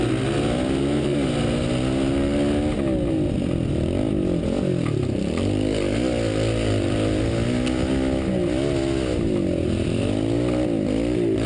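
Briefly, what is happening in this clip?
Pit bike engine heard close up from the rider's helmet, revving hard and easing off again and again.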